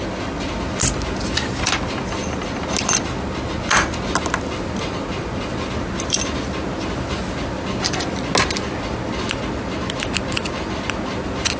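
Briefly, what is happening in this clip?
Small metal parts clinking and tapping on a hard surface as they are handled: scattered single clicks.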